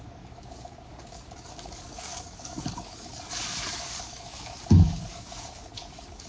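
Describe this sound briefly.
Small handling noises from tie-dye work, light taps and faint liquid patter over a steady faint hum.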